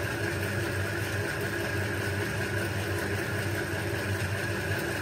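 A steady, even machine hum with no clear clicks or knocks.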